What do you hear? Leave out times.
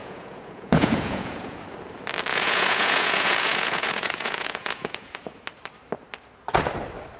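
Aerial firework shells bursting in a display.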